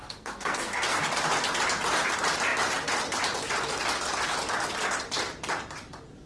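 Audience applauding: a few separate claps, then dense clapping for about five seconds that thins out into single claps and stops.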